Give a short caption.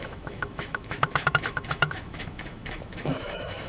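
Small paintbrush dabbing and scraping paint onto taped fabric over newspaper: a run of light, irregular taps and clicks.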